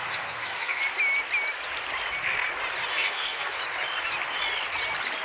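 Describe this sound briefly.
Chorus of wild birds at a lake: many short, high chirps and whistles, some rising and some falling, scattered throughout over a steady background hiss.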